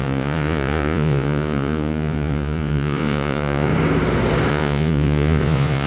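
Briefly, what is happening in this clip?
Boeing B-17 Flying Fortress's four Wright R-1820 Cyclone radial engines running as the bomber comes in to land and rolls along the runway.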